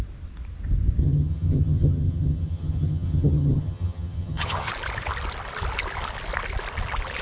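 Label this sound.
fish splashing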